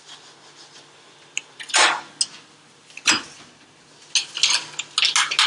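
Wall oven being opened and a baking sheet of cookies pulled off the rack: a sharp knock about two seconds in, another a second later, then a quick run of small metal clatters and scrapes near the end.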